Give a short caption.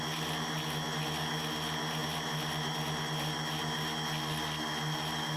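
Quadcopter's electric motors and propellers running in flight, picked up by a camera mounted on the craft: a loud, steady buzz with a high whine that wavers slightly in pitch a few times as the throttle changes.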